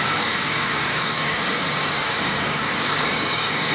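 Electric motor-driven pump sets running in a chiller plant room: a loud, steady hum with a high whine over it.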